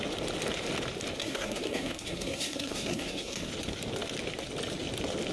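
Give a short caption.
Mountain bikes riding a dirt and rocky trail: tyres rolling over dirt and loose stones, with scattered clicks and rattles from the bikes.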